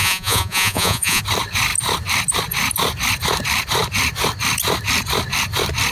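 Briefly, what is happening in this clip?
Bow drill fire-making: a carved wooden spindle grinds in a wooden fireboard as the bow is sawn back and forth in a steady, fast rhythm, with a few sharp clicks along the way.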